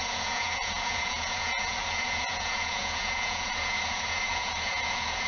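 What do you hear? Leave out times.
Sky-Watcher AZ GTI mount's motors whirring steadily with a high whine as the mount slews to intercept a satellite under tracking software control.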